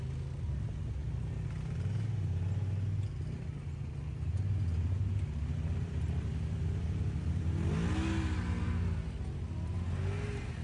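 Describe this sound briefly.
Side-by-side UTV engines running and revving, the pitch rising and falling several times.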